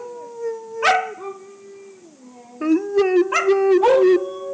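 Husky howling and 'talking': a long drawn-out howl that slowly falls in pitch, broken by a sharp yelp about half a second in. About two and a half seconds in comes a louder run of short, broken woo-woo calls, then the voice slides down again near the end.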